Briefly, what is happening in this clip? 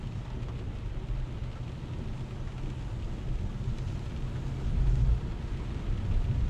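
Car cabin noise while driving in heavy rain: a steady low rumble of tyres on the wet road and the engine, with rain on the car. The rumble swells several times.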